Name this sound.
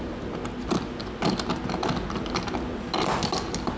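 screwdriver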